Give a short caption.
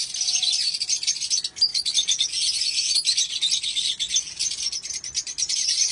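A large flock of lovebirds chattering in a continuous shrill chorus of overlapping high chirps, broken by a few brief drops in level.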